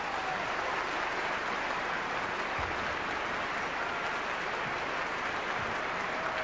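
Opera-house audience applauding, a dense, steady clapping that holds at full strength throughout.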